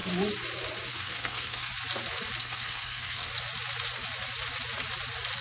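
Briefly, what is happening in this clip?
Shrimp sizzling in hot oil in a frying pan, a steady high hiss, with scattered sharp clicks of a metal spoon against the pan as the shrimp are moved about.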